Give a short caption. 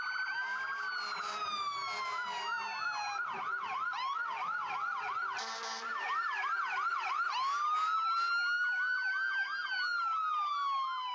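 Several emergency-vehicle sirens sounding at once from passing fire trucks and emergency vehicles, with slow rising-and-falling wails overlapping fast repeating yelps, broken by a few short horn blasts.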